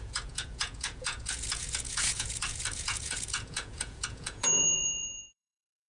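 Toaster oven's wind-up timer ticking steadily, about five ticks a second. About four seconds in it ends with a single ding of the bell, signalling that the set time is up.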